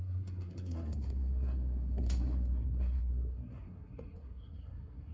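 Low rumble of a dog's fur brushing and pressing against the phone's microphone. It is loudest in the middle and stops about three and a half seconds in.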